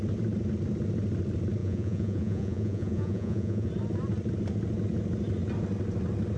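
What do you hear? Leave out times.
Several small underbone motorcycle engines idling together, a steady low rumble with faint voices over it.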